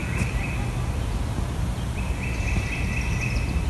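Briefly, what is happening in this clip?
A songbird singing faintly.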